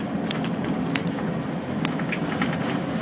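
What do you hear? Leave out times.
Steady drone of a coach's engine and tyres heard from inside the cabin as it drives, with occasional small rattles and clicks.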